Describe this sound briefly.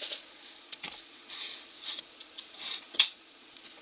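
Hard plastic Lego pieces clicking and tapping as they are handled and set down on a table.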